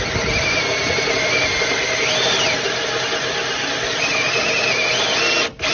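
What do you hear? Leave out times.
DeWalt cordless drill driving a step bit through metal to enlarge a hole: the motor runs steadily under load while the bit squeals against the metal.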